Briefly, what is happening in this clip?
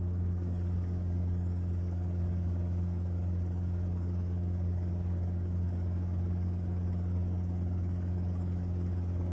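Light two-blade helicopter running on the ground with its rotor turning, heard from inside the cockpit: a loud, steady low drone that holds the same pitch throughout.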